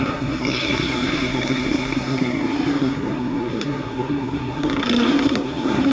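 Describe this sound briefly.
Wood lathe running with a steady hum while a skew chisel cuts a spinning juniper spindle. The cuts come in repeated passes of scraping shaving noise with short pauses between them.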